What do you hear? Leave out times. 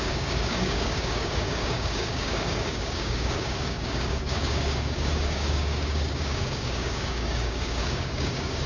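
Heavy rain beating on a car's roof and windshield, heard from inside the cabin as a steady hiss, over a constant low rumble of the engine and tyres on the wet road.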